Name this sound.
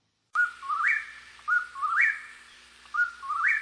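whistle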